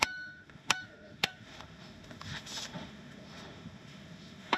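Machete chopping into a green coconut to open it: three sharp chops in the first second and a half and one more near the end, each with a short metallic ring from the blade.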